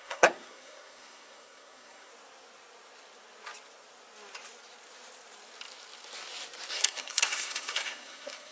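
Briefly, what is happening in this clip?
Honeybees buzzing around an opened colony, with handling noise close to the microphone.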